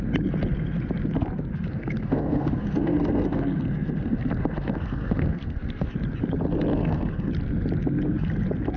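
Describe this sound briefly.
Dishwasher running, heard from inside the machine: water spraying and sloshing over the camera under a steady low hum.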